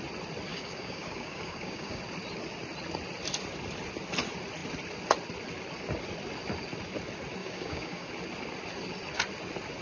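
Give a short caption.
Countryside ambience: a steady high insect drone with scattered light clicks, rustles and knocks, as of dry thatch leaves being handled and footsteps.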